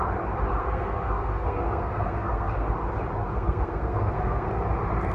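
Steady distant engine drone, even and unbroken, with a faint steady hum running through it.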